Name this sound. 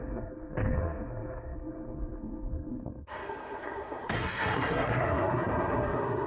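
machine gun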